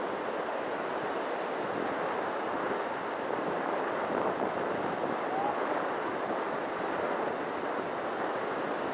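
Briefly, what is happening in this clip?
Surf breaking on a sandy beach: a steady wash of noise that swells a little now and then, with wind on the microphone.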